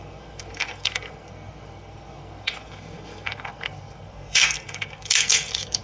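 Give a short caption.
Scattered light clicks and clinks of small hard objects being handled.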